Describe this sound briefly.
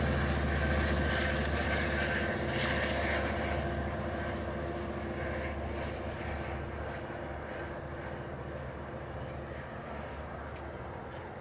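Amtrak EMD F59PHI diesel-electric locomotive's engine running under power as the train pulls away, with a steady low drone and wheel-and-rail noise from the passing cars.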